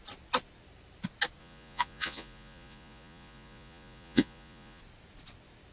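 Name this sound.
clicks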